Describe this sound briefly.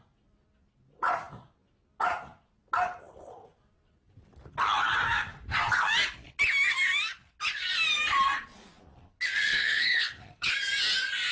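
Cat yowling: a few short, sharp calls.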